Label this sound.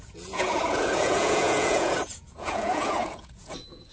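RC car motor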